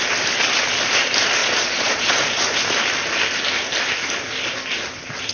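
Audience applauding, a dense patter of many hands clapping that thins out and fades near the end.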